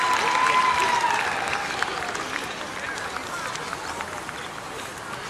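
Audience applause and crowd chatter dying down, with a long high call from the crowd near the start.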